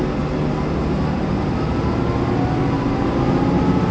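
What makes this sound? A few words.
bus engine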